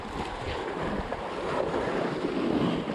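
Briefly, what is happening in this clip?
Surf washing and breaking over shoreline rocks, with wind buffeting the microphone.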